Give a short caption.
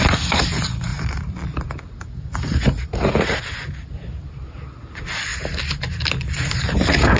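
Glossy paper inserts from a Blu-ray case rustling and sliding against each other as they are handled, in three short spells with quiet pauses between.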